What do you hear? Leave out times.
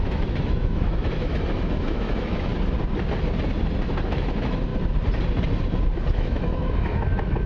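Freight cars of a long train rolling past, wheels clacking over rail joints over a steady rumble.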